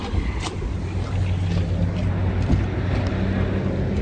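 A vehicle engine idling with a steady low hum, with a few faint clicks over it.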